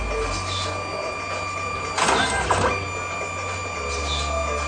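Photo booth's built-in printer running behind its print-out slot: a steady low hum, with a louder mechanical pass a little over two seconds in and another starting at the end as the print is fed through.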